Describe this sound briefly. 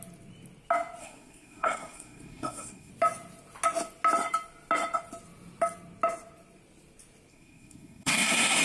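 A metal spoon taps and scrapes cooked vegetables into a stainless-steel mixer-grinder jar, giving a string of short ringing clinks on the steel.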